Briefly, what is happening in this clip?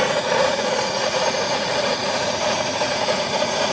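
Handheld gas blowtorch on a canister, its flame burning steadily while it heats a copper pipe fitting for soldering.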